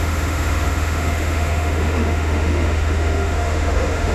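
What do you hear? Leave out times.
Vehicle engines idling at the roadside with steady street traffic noise.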